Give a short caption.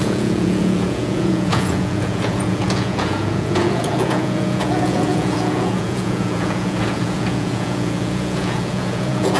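Kobelco SK200 hydraulic excavator's diesel engine running steadily under load as it digs and swings dirt into a dump truck.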